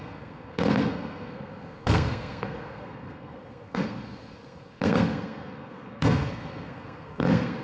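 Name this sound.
fireworks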